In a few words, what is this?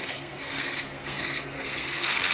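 power drill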